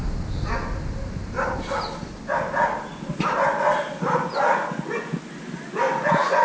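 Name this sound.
dog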